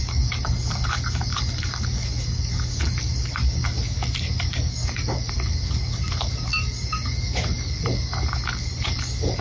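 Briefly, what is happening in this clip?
A domestic cat eating dry kibble mixed with canned food from a ceramic bowl: faint, irregular chewing and crunching clicks.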